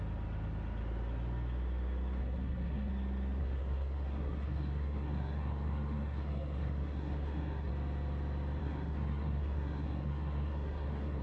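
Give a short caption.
Caterpillar C15 diesel engine of a Peterbilt 379 semi running at low revs as the truck creeps forward pulling B-train flatbed trailers.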